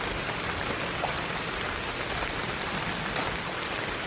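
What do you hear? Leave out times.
Rain coming down hard, a steady patter with scattered louder individual drop hits close by.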